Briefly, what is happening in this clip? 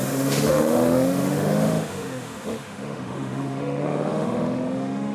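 Cars driving past one after another. A rush of engine and tyre noise builds.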